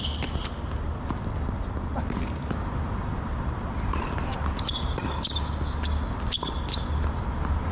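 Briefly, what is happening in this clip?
Tennis rally on an outdoor hard court: repeated sharp pops of racket strings striking the ball and the ball bouncing on the court, over a steady low hum.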